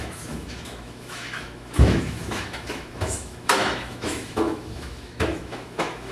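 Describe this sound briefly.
Laundromat washing machine lids and doors being opened and shut, with laundry handling.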